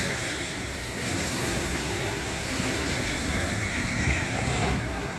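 Small surf washing onto a sandy beach, a steady rushing hiss that swells twice, with wind rumbling on the microphone.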